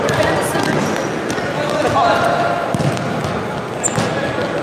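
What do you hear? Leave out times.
Futsal game sounds in a sports hall: a ball kicked and bouncing on the hard court in several sharp knocks.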